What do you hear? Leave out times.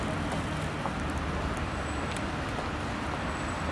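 Steady outdoor background with a low rumble of distant traffic.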